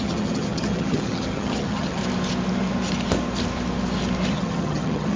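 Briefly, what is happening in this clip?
Steady low machine hum of several held tones, with scattered light taps and clicks from dough balls being handled and set down on a stainless-steel worktable.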